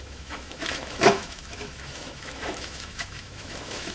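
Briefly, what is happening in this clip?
Scattered light clinks and knocks of hands and tools working at the starter's upper mounting bolt on a 2002 Dodge Neon.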